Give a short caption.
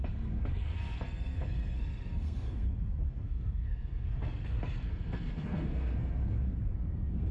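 Union Pacific freight cars rolling past close to the microphone: a steady heavy rumble of steel wheels on rail, with groups of sharp clacks as wheel sets cross rail joints.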